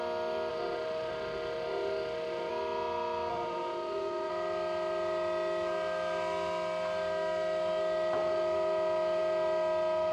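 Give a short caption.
Home-made pipe organ of metal pipes blown through plastic tubing, sounding a dense, steady chord of many held tones.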